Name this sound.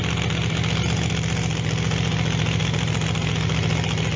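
truck engine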